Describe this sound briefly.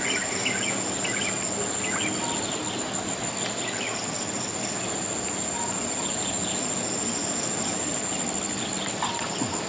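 Steady high-pitched chirring of insects, a cricket-like chorus that runs on without a break.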